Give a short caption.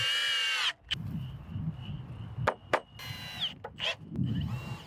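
Cordless drill driving a screw into a wooden board.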